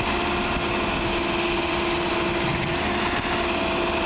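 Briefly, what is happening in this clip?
Caterpillar backhoe loader's diesel engine running steadily, with a steady whine over it, while its hydraulic loader and backhoe arms hold the machine up off the ground.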